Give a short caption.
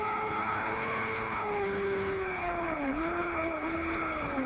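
Sport motorcycle engine at high revs, recorded on board.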